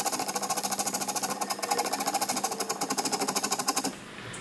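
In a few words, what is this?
wood rasp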